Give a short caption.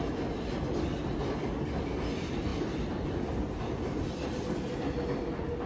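New York City Subway 4 train running through the station, its wheels clattering and squealing on the rails.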